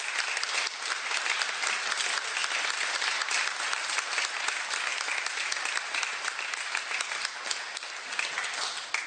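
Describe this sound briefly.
The last low notes of a pedal harp ring out.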